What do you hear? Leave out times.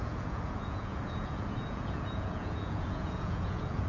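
Rain falling on shallow pond water: a steady wash of water noise.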